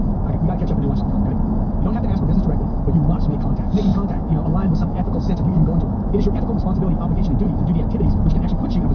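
Steady road and engine noise inside the cabin of a moving car, with an indistinct voice beneath it.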